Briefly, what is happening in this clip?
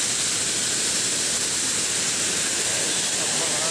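Waterfall and rapids in high flow: a loud, steady rush of white water pouring over stepped rock ledges.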